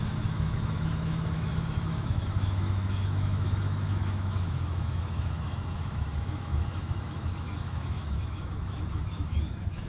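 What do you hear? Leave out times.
School bus diesel engine, the Navistar DT466E inline-six, running as the bus drives along with a low steady drone.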